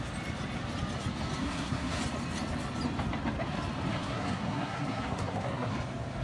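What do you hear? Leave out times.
Heavy diesel earthmoving machine working: a steady low engine drone with continual metallic clanking and rattling over it.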